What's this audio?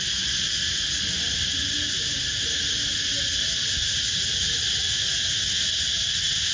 Sound effects > Animals
summer cicada sound